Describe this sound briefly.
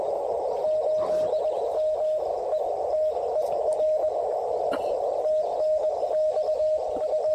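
Yaesu FT-817 transceiver playing a Morse code (CW) signal received on the 40-metre amateur band: a single mid-pitched tone keyed on and off in dots and dashes, with a few short pauses, over steady band hiss.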